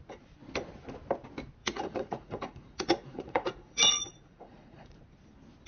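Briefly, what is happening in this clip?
A wrench working the front brake caliper's mounting bolts loose: irregular metal clicks and clinks of the tool on the bolts.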